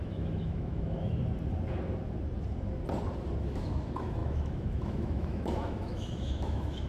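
Tennis ball struck by rackets during a rally: two sharp hits about two and a half seconds apart, with fainter ticks between them, over steady background noise.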